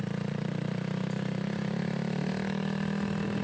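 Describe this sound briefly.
Motorcycle engine running steadily under way, heard from on the bike.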